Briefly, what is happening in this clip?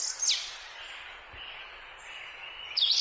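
Songbirds chirping and whistling in quick series of short notes over a faint hiss.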